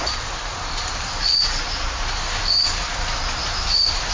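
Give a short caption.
Crickets chirping.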